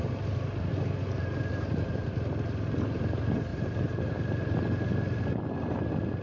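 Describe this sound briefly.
Motorcycle engine running steadily at low road speed, with a continuous rush of wind and tyre noise on a wet road.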